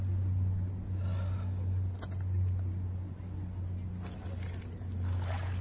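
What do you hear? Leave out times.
Brief rustling and thumping bursts from a large grass carp being held and shifted on a padded unhooking mat, about four of them.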